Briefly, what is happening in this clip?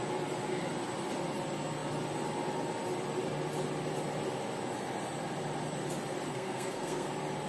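Commercial laundry machines running, tumble dryers and washer-extractors giving a steady, even mechanical hum with a low drone.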